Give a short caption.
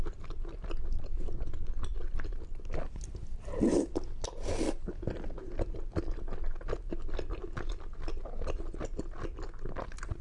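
Close-miked chewing of sticky brown-sugar glutinous rice cake (ciba), with continuous wet mouth clicks and smacks.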